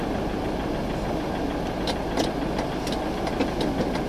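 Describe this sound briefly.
Car engine and road noise heard inside the cabin while driving.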